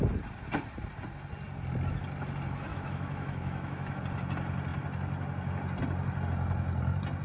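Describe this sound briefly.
Diesel engine of a small Komatsu crawler bulldozer running steadily under work.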